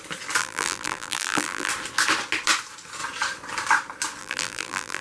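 Stiff clear plastic blister packaging handled by hand, crackling and snapping irregularly, with a few sharper cracks a couple of seconds in.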